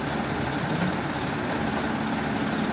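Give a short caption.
Heavy diesel engine of an excavator log loader running steadily as it works its grapple beside a log truck, a loud, even drone throughout.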